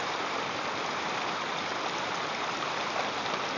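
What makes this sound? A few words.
stream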